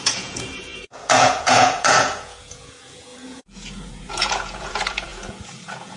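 Hands squeezing and swishing roasted raw mango pulp in water in a steel bowl, with a few loud knocks against the bowl between about a half and one and a half seconds in.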